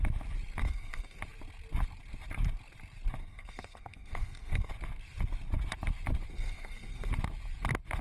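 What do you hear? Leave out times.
Mountain bike descending a rocky trail: frequent knocks and clatters as the tyres and frame hit rock, over a steady rushing noise.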